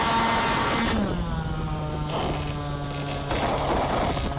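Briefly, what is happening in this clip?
Two-stroke racing scooter engine at race pace, heard from on board.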